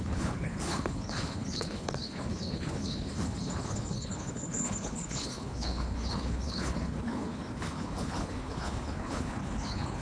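Footsteps crunching on a gravel path at an easy walking pace, about two steps a second. A few sharp clicks come about one and a half seconds in, and a bird chirps briefly near the middle.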